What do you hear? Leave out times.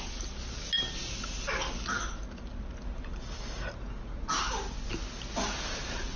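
A person eating noodle soup.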